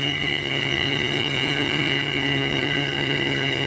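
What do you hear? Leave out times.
Coal hopper wagons of a freight train rolling past with a steady rumble, their wheels giving a continuous high-pitched squeal of several held tones.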